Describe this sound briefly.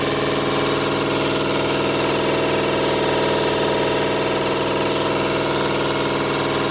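Candy Smart washing machine spinning its drum during a 1400 rpm spin cycle: a steady motor whine over a rumble.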